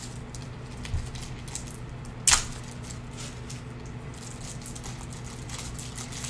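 Plastic packaging of card sleeves being handled, with faint crinkles and ticks and one sharp click a little under two and a half seconds in. A steady low hum runs underneath.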